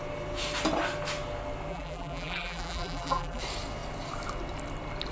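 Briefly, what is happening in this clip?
A metal saucepan clinking lightly against a ceramic cup a few times while black coffee is poured from it.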